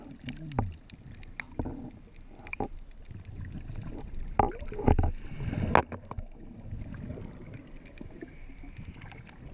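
Surf heard from just under the water: breaking waves churning and bubbling, with scattered knocks and clicks of the camera housing. A louder churning surge builds about four and a half seconds in and cuts off suddenly at about six seconds, leaving a quieter hiss.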